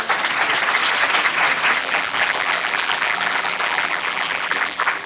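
Audience applauding: many hands clapping steadily, then dying away near the end.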